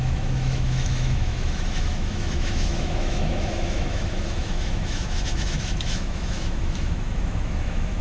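Steady low rumble inside a parked car's cabin with the engine idling, with faint chewing and small rubbing and ticking noises.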